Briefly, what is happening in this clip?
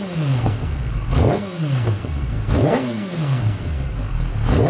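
Kawasaki Ninja ZX-10R's inline-four engine idling while warmed up.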